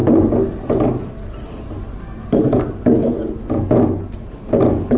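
Spatula stirring and scraping chicken pieces through a thick coconut-milk red curry in a frying pan, in a series of about seven strokes, some in quick pairs.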